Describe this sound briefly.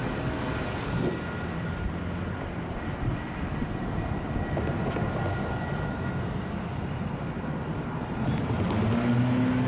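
Light rail train's electric drive humming, with railroad crossing bells ringing in the background.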